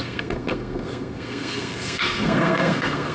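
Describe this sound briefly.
Cookware pans knocking and clattering as they are set into a pan organizer rack on a wooden countertop.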